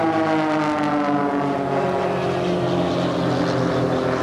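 Two Christen Eagle aerobatic biplanes flying overhead in close formation, their piston engines and propellers droning as they pull up into a vertical climb. The pitch falls steadily through the pass.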